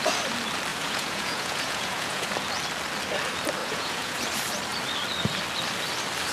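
Steady hiss of light rain with scattered drops ticking.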